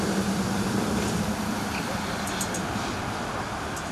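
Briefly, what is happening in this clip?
Several car engines revving and running as cars circle and do donuts, their pitch rising and falling.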